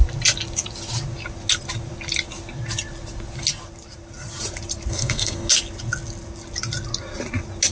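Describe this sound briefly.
Close-up chewing and wet lip smacking: many short, sharp mouth clicks as a man eats rice and curry by hand.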